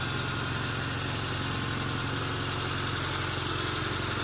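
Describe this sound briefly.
Holden Barina (Suzuki Swift) hatchback's small petrol engine running at low revs.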